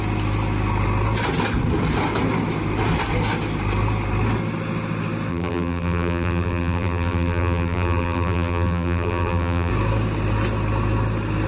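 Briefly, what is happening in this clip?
Heavy vehicle engine running steadily at idle, a low even drone.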